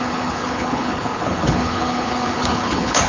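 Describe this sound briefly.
Four-column stamping press running automatically.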